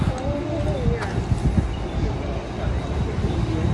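Indistinct voices, too unclear for words, over low irregular rumbling and thuds.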